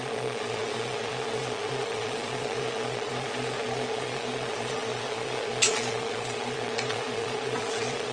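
Steady electric fan hum over the stove, with a sharp click about five and a half seconds in and two fainter ticks after it.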